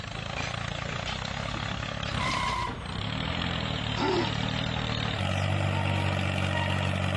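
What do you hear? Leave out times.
Tractor engine running steadily.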